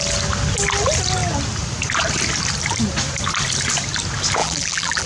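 A fish being rinsed by hand in a shallow stream: water splashing and trickling in quick irregular splashes as it is swished through the water.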